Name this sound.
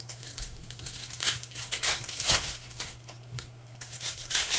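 card pack wrapper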